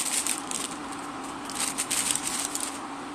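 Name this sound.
cooktop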